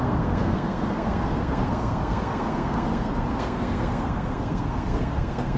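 Steady city street noise: a low, even rumble of road traffic.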